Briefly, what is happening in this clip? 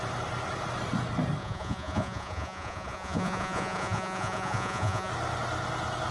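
Diesel engine of an International 4400 truck running steadily to power the Altec digger derrick's hydraulics while the boom moves.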